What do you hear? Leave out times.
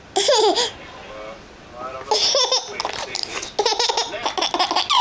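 A toddler laughing hard in several bouts of rapid, pulsing giggles with short pauses between.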